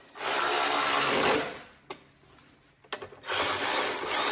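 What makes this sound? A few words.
power drill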